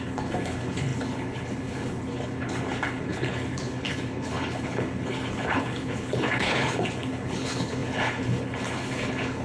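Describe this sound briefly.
Hands working seasoning into raw turkey pieces in a cooking pot: soft wet handling sounds and light knocks against the pot.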